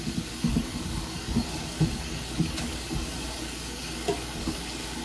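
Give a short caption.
Kitchen sink tap running water into a pot of potatoes, filling it, with a few knocks along the way.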